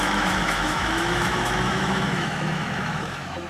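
Diesel engines of two Kubota farm tractors running hard as one tries to tow the other, which is stuck in mud with a loaded trailer. The level eases somewhat about three seconds in.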